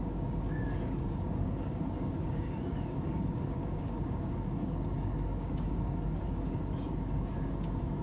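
Steady cabin noise of a jet airliner in flight: engines and rushing air making a constant low hum, with a few faint steady tones over it.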